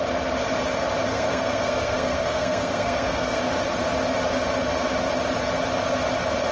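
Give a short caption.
Camp Chef pellet grill's combustion fan running with a steady, even hum.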